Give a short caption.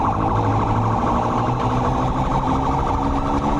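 Police motorcycle siren warbling rapidly and steadily, over the running note of a motorcycle engine that drifts slightly in pitch with the throttle.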